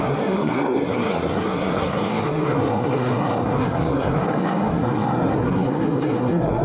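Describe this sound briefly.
Airbus A380's four turbofan engines on final approach and landing.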